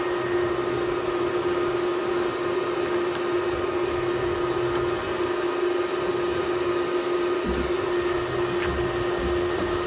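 Steady electrical hum with one constant tone over a faint hiss, broken by a few faint ticks.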